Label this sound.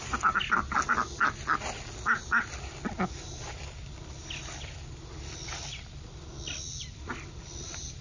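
duck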